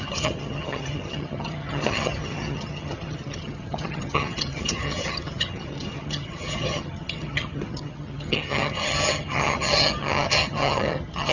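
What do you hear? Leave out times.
Close-up eating sounds: spicy noodles and wontons slurped in repeated short noisy bursts, with chewing between.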